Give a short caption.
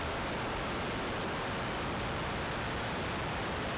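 RC model aircraft in flight, heard through its onboard camera: a loud, even rush of propeller and airflow noise with a faint steady motor whine, unchanging throughout.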